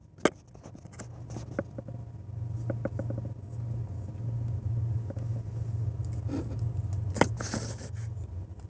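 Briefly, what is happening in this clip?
Handling noise from a camera being set up by hand.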